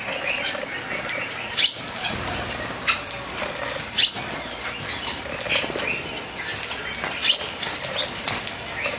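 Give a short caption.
A flock of village weavers chattering softly while feeding.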